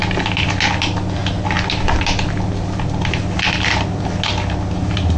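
A spatula stirring a bowlful of chopped vegetables, sweet corn and peanuts in a plastic bowl, making irregular quick clicks and scrapes.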